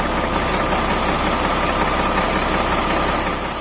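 Hino RM 280 bus's rear-mounted six-cylinder turbodiesel idling steadily while it warms up. A new engine, sounding clear and smooth.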